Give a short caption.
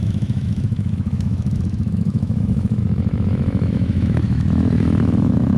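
Grass kart engine running steadily at low speed, heard from on board the kart.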